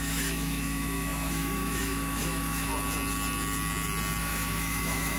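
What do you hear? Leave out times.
Electric hair clippers running with a steady hum while cutting hair at the back of the neck.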